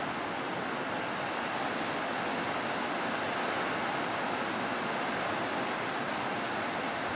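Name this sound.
rain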